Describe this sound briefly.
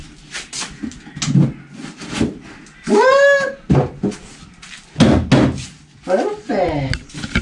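Wooden knocks and thunks as a plywood dresser top and drawers are set in place and fitted.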